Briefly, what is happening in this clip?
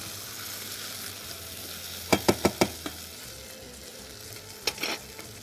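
Rice with tomato, raisins and crushed walnuts sizzling in a pot as it is stirred.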